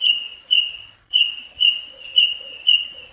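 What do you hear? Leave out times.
Night-time animal calls.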